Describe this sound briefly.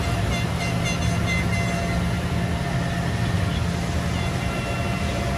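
Motorboat engine running steadily under way, over the rushing churn of its wake, with horn toots from other boats in the parade.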